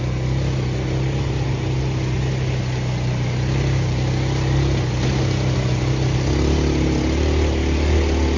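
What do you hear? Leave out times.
Quad-bike (ATV) engine running under way.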